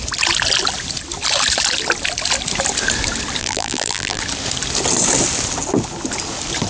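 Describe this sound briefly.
A small herring splashing and thrashing at the water's surface as it is reeled in and scooped into a landing net, with knocks and clicks of tackle and net against the boat.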